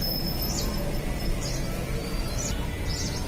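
Near-quiet outdoor background with faint, scattered high chirps of small birds.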